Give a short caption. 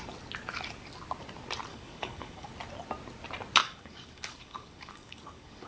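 Close-miked chewing and lip-smacking from a man eating sauced chicken wings off the bone, with soft wet clicks scattered throughout.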